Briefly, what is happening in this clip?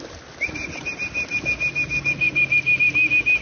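A flock of Pakistani high flyer pigeons cooing steadily in their aviary.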